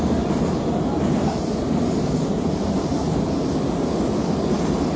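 Moscow metro train running, heard from inside the carriage as a steady, loud rumble of wheels and running gear.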